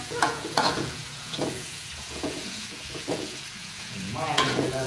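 Long metal spatula stirring and scraping a sambal around a metal wok, in short irregular strokes, with the oil sizzling lightly underneath.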